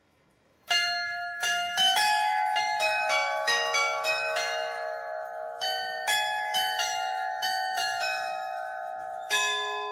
Glockenturm, Salzburg, Österreich - Glockenspiel
Zuerst hören wir zwei Kirchenglocken 11 Uhr schlagen. Dann das Glockenspiel.